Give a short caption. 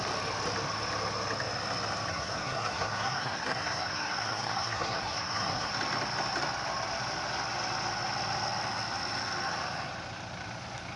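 Pickup truck's engine running at a steady speed.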